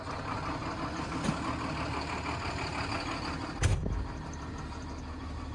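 JCB tractor engine running steadily, heard from inside the cab. A single heavy thump comes about four seconds in, after which the engine sounds a little quieter.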